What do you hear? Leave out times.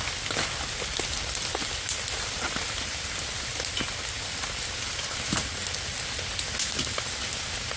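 Steady rain falling, an even hiss with irregular sharp ticks scattered through it.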